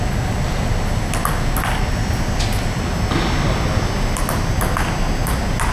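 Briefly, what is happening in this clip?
Table tennis rally.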